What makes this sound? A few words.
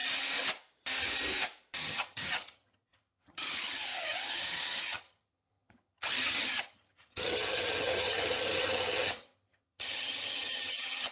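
cordless drill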